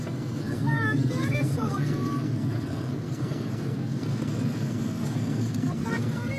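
Steady rumble of a car driving in heavy rain, heard from inside the cabin. A high child's voice speaks twice over it, about half a second in and again near the end.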